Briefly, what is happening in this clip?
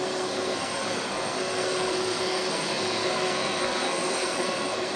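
Jet engines of a taxiing Boeing 767-300ER airliner.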